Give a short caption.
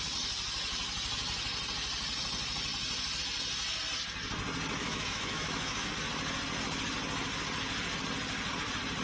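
Engine-driven portable circular sawmill ripping a log into boards.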